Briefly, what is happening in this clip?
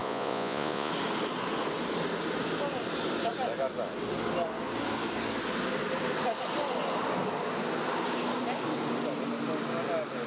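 Electric hair clipper buzzing steadily as it cuts a man's hair, over a steady background rumble.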